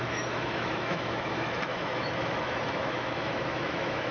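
Rod reconditioning honing machine running, its oiled mandrel honing out the brass wrist-pin bushing of a Harley-Davidson connecting rod as the rod is worked back and forth on it: a steady, even grinding hiss with a low hum and a faint high whine.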